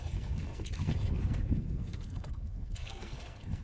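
Water splashing and dripping at the side of a small boat as hands work in the water, over a steady low rumble of wind on the microphone.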